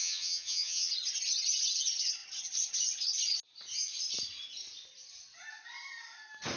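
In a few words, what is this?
birds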